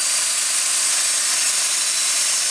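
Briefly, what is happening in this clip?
11-horsepower gasoline engine running steadily, driving a restored early-1900s C.H. Wood resaw bandsaw.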